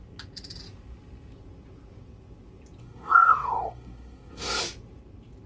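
A man's single short whistle, rising then falling in pitch. A short breathy rush of air follows about a second later, and a few light clicks come about half a second in.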